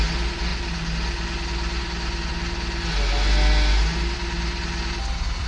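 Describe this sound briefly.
Caterpillar tracked excavator's diesel engine running steadily and revving up and down as the arm works under load.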